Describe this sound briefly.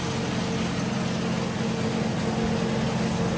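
Two-blade coconut husk chipping machine running steadily.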